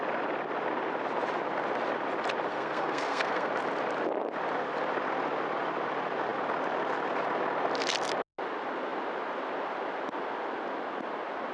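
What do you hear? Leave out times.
Steady rushing wind noise on the microphone of a paramotor in flight, with a few crackles.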